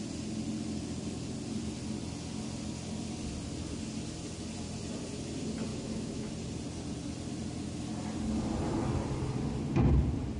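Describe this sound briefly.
Vertical machining centre drilling a deep hole in a metal die block with a long twist drill under flood coolant: a steady spray hiss with a low machine hum underneath.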